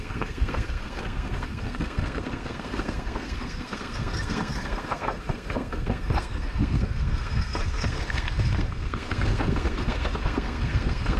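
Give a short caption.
Mountain bike ridden over a rough dirt trail: a steady rumble of tyres and air on the microphone, with rattling and knocks from the bike over bumps.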